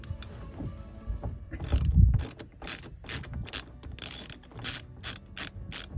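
Ratchet wrench clicking in a run of quick strokes, about three a second, as the steering wheel's retaining bolt is worked loose.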